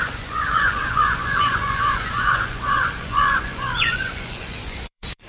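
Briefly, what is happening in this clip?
Wild birds calling faintly in woodland.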